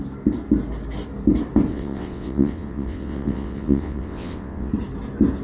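Handwriting with a pen: a string of short, irregular taps and scrapes, fairly quiet.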